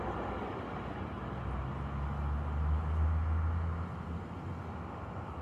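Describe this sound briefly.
Sports car engines and exhausts as cars, among them a Mercedes-AMG GT, drive and accelerate past on a road.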